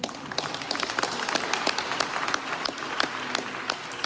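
Audience applauding: many hands clapping together at a steady level.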